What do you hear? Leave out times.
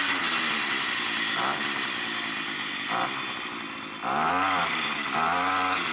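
Troy-Bilt gas brush cutter pull-started cold, with automatic choke: a few quick pulls on the starter cord.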